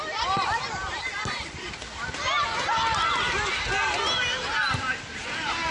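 Young girls' high-pitched voices shouting and calling across a football pitch, several at once around the middle, with a few sharp knocks early on.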